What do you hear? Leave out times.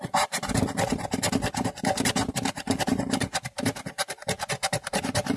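Scratch card being scratched off: faint, rapid scraping strokes across the card's coating, in three bouts broken by short pauses.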